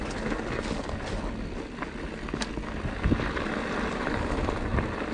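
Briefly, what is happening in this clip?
Mountain bike rolling along a dirt trail: a steady rush of tyre and wind noise with scattered ticks and knocks as the bike goes over the ground.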